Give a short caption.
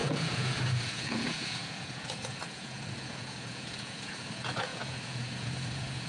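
Hot oil sizzling in a wok as two eggs are cracked into it, with scattered sharp clicks and taps and a low steady hum underneath.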